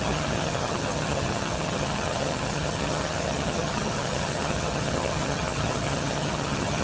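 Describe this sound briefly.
Waterfall in flood, a heavy volume of muddy water pouring over a rock ledge onto boulders: a steady, loud rush of water that does not change.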